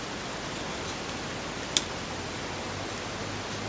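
Steady background hiss with no speech, broken by one short click about halfway through.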